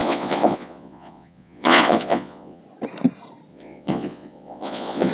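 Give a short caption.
Cardboard product boxes and packaging being handled and shifted: rustling, crinkling and scraping in several bursts separated by short pauses, with a few light knocks.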